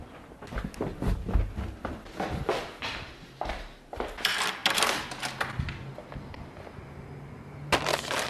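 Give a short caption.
A package of acoustic foam panels being handled and unpacked by hand: irregular thunks, knocks and crinkling of packaging.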